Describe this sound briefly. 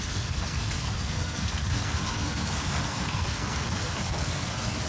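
Steady rushing noise like running water or rain, over a fluttering low rumble.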